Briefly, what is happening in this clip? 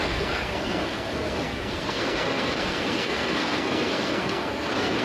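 Sea surf breaking and washing on a sandy beach, with wind, the wash swelling and easing.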